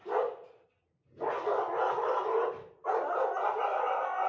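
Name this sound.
dog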